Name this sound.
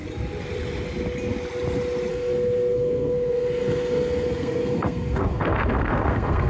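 wind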